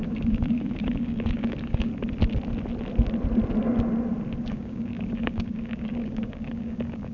Galatas, Crete, hydrophone in the sand
hydrophone half buried in the sand at the sea